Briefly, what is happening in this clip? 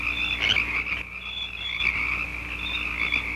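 Frogs croaking in a night marsh.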